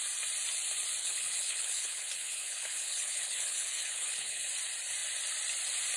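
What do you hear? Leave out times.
Lamb pieces sizzling steadily as they brown in hot olive oil with garlic in a stainless steel pot.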